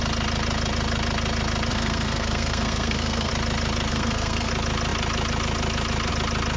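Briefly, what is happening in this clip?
Renault Master's four-cylinder diesel engine idling steadily while its injectors are being tested with a back-leak vial kit.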